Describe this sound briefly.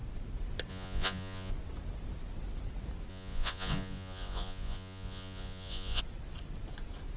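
Light clicks and snaps of a metal pry pick working along the seam of a Motorola Atrix HD's back plate.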